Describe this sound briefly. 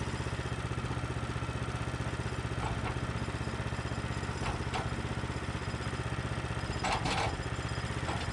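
Portable sawmill's small gas engine idling steadily.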